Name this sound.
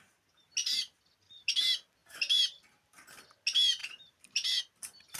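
finch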